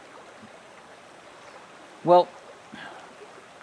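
Shallow river running over rocks, a steady, even rush of water.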